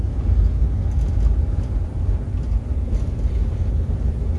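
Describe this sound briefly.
A vehicle travelling along a road: a steady low rumble of road and wind noise with a faint engine hum that drifts slowly in pitch.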